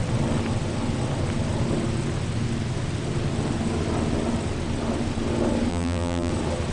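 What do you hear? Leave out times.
Grumman F8F Bearcat's radial piston engine running with a steady, even drone as the fighter comes in to land, heard on an old optical film soundtrack.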